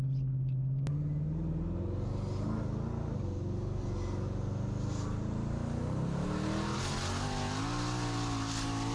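Twin-turbo Ford Mustang GT's 5.0 Coyote V8 at full throttle from a rolling start, heard inside the cabin. Engine pitch climbs and drops back several times as the 10R80 10-speed automatic shifts, while the car breaks traction and starts to spin.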